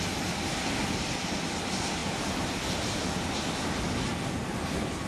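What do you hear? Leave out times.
Turboprop engines of several Embraer A-29 Super Tucanos running as the aircraft taxi. A steady high hiss comes first.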